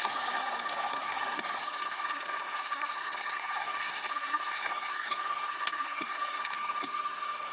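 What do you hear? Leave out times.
Fast-forwarded kitchen sounds of groceries being put away: quick clicks, taps and rustles of packages, fridge and cupboard, sped up into a chittering patter over a steady high tone.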